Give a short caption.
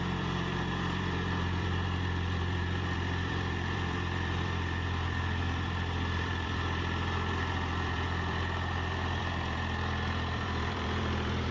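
Mahindra 3525 tractor's diesel engine running steadily as it pulls a box blade through dirt, its note shifting a little as the load changes.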